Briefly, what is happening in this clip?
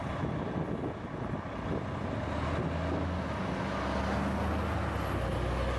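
Fire engine's diesel engine running as the rig pulls out.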